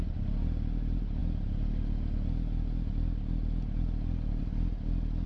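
2007 Yamaha YZF-R1's inline-four engine running steadily at low revs as the bike creeps forward slowly, a continuous low rumble.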